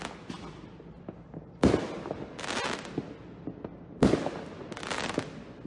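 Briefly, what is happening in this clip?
Aerial fireworks shells bursting overhead.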